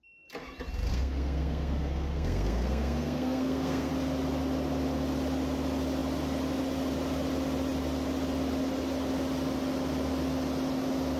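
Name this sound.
skid steer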